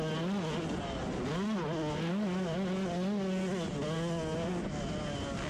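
Motocross dirt bike engine revving hard, its pitch rising and falling every half second or so as the throttle opens and shuts over a rough, rutted track. It is very loud and close, picked up by the on-board camera.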